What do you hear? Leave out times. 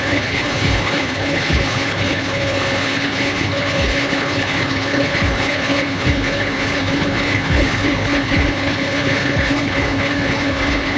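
Electric mixer grinder running steadily, blending onion, green chillies, ginger, garlic and coriander with a little water into a green masala paste.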